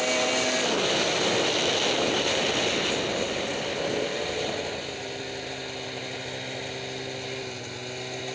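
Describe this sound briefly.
Snowmobile engine under throttle.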